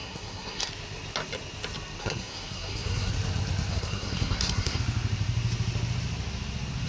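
A few sharp metal clicks from a ratchet with a hex bit turning Allen bolts on a motorcycle tank ring. From about two and a half seconds in, a louder, pulsing low rumble of a motor vehicle's engine takes over.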